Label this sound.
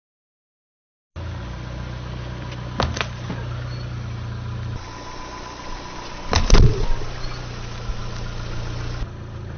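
car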